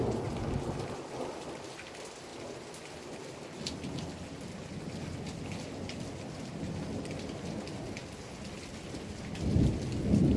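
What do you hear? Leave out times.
Night thunderstorm.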